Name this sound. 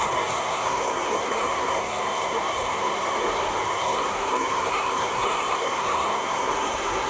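reciprocating saw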